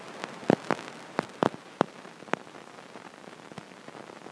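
A stylus tapping and knocking on an iPad's glass screen while writing by hand: about six sharp clicks between a half and two and a half seconds in, over a steady microphone hiss.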